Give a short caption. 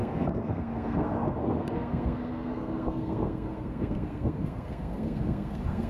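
Audi sports cars running an autocross course: engines revving up and down as they accelerate and brake between the cones.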